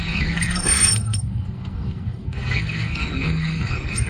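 Scraping and rubbing handling noises with a few short clicks, as gear is moved about in a small fishing boat.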